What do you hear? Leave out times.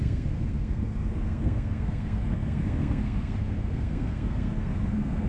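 Heavy wind buffeting the microphone on a speedboat running at speed, over the steady drone of its engine and the rush of water along the hull.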